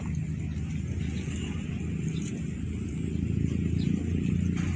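A motor running steadily with a low, even rumble.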